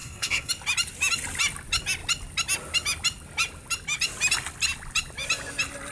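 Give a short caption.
Black-winged stilts calling.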